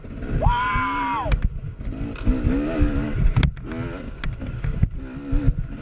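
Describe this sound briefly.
Dirt bike engine revving up and down as it is ridden hard over a rough woodland trail, with frequent knocks and clatter from the bike over the ground.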